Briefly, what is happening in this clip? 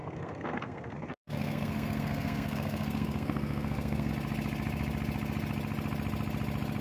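Small fishing boat's engine running steadily under way, with the wash of water along the hull.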